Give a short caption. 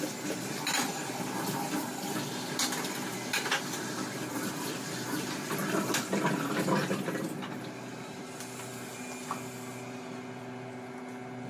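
Scattered knocks and clicks of things being handled in a kitchen, over a steady low hum.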